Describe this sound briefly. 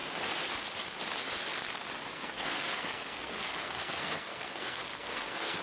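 Footsteps through tall grass and shrubs, with leaves and stems rustling and brushing in irregular swells.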